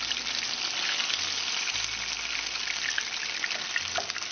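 Hot oil sizzling steadily with fine crackling as a bread roll soaked in guajillo chile sauce shallow-fries in a pan, the wet sauce spitting in the oil.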